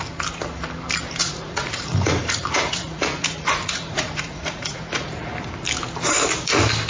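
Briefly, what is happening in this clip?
Close-up mouth sounds of someone chewing and biting braised pork belly and rice, with many short wet clicks and crackles, and chopsticks now and then tapping against a ceramic bowl.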